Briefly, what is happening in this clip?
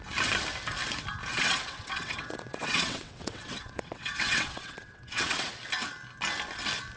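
Garden rake drawn through a wood-chip mulch.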